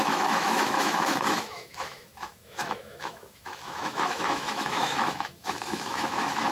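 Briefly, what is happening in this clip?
Shaving brush whipping soap lather in a shaving bowl: a steady wet, scratchy swishing as the lather thickens and gets denser.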